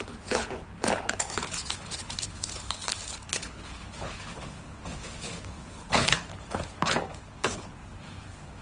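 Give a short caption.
Irregular crinkling and rustling handling noises with scattered clicks, close to the microphone.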